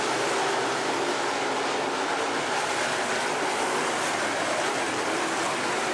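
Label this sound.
race car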